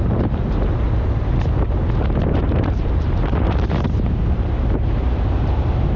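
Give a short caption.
Motorcycle engine running at a steady cruise, with heavy wind buffeting on the microphone that swells in gusts.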